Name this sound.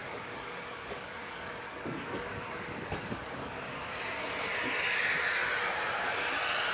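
train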